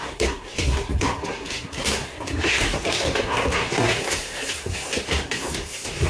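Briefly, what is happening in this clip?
Poodles playing boisterously, with dog vocal sounds mixed with many short knocks and scuffles from their jumping and tussling.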